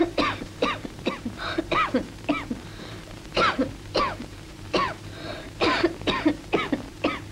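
A woman coughing hard in repeated fits, several short coughs in each fit, one fit after another: the cough of her feverish illness.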